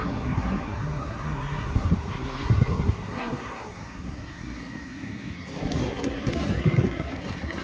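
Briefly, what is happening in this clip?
Twin electric motors and propellers of an RC Twin Otter model airplane in flight.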